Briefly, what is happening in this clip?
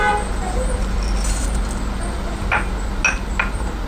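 Light clinks of hard, dry snack ingredients or a utensil against a glass mixing bowl.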